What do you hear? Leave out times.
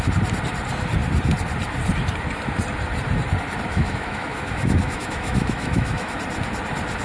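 Broad felt tip of a marker rubbing back and forth on notebook paper while colouring in, over an irregular low rumble.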